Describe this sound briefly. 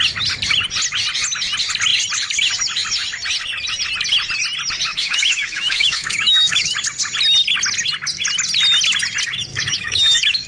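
A bird-lure recording of many small songbirds chirping and twittering at once in a dense, unbroken chorus.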